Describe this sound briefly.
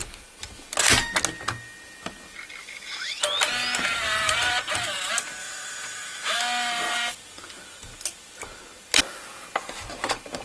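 Clicks and clunks of a MiniDV cassette being handled and loaded into a Sony VX1000 camcorder, its tape door and transport mechanism snapping and knocking.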